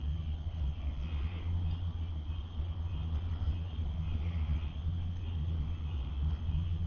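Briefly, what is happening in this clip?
Night chorus of crickets: a steady, unbroken high-pitched trill, over a low rumble.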